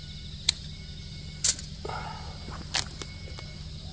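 Three sharp clicks about a second apart, the middle one loudest, over a steady low hum.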